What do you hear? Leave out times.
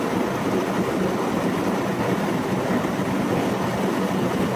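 Copper wire granulator running: steady machine noise with a low hum, as the separation table sorts chopped copper granules from the plastic insulation.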